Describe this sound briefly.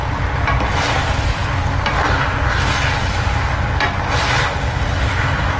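Two wooden spoons stirring and tossing penne through meat sauce in a frying pan.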